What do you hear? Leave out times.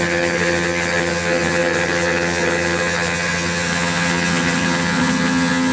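Vacuum cleaner running loudly while it powers a one-cylinder LEGO vacuum engine revving at around 3,000 RPM. The pitch climbs and sags several times.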